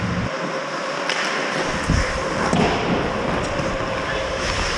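Ice hockey play around the goal: skate blades scraping the ice, with a few sharp knocks of sticks and puck about half a second in and again near the middle.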